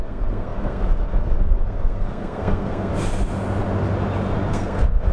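Steady rumbling background noise with a low hum, and a few brief hisses about two and a half and four and a half seconds in.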